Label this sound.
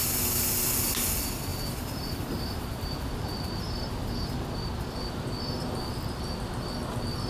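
smoke machine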